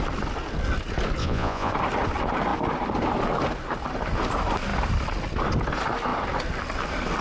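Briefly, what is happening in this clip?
Transition Spire 29er mountain bike descending a loose, rough trail: tyres rolling over dirt and rocks and the chain and frame rattling over many bumps, with continuous wind rush on the camera microphone.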